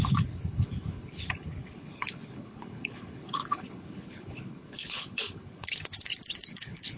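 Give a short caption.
Light clicking and clinking of small hard items such as utensils and glassware being handled while drinks are made.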